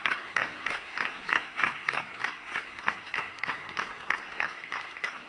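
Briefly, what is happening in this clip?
Theatre audience applauding a curtain call.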